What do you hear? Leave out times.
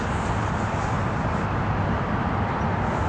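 Steady low rumble of distant diesel freight locomotives under way, blended with road traffic noise.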